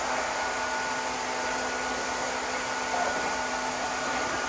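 Meitetsu Inuyama Line express train running, heard from inside the passenger car: a steady rumbling noise with a low hum and a few held, unchanging tones over it.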